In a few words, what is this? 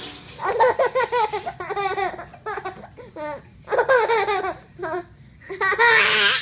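baby laughter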